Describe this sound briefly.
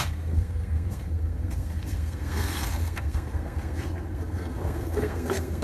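Handling noise.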